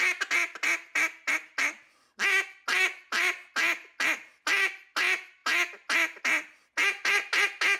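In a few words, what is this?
duck call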